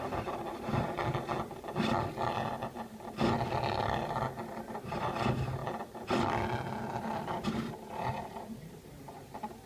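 Irregular rubbing and scraping, with louder scrapes about three and six seconds in, as a large ring magnet is slid over the desk top by hand; it dies down near the end.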